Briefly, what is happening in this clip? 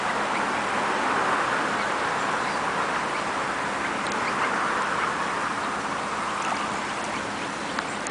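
Mallards dabbling and preening in shallow water, with occasional soft quacks and small splashes over a steady wash of lapping water.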